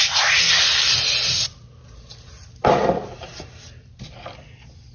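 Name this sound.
foam sprayer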